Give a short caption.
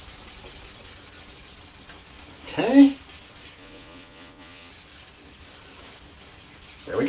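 Blending stump rubbing over pencil graphite on drawing paper: a faint, steady scrubbing that evens out the shading.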